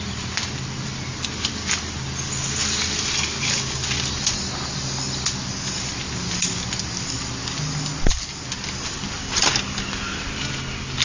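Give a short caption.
Dry twigs and branches snapping and rustling by hand in scattered sharp cracks as firewood is gathered.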